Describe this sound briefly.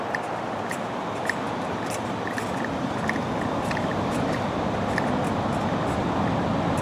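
Footsteps of someone walking on a paved path, light regular ticks with scattered clicks from a handheld camcorder being carried, over a steady outdoor hiss like distant traffic.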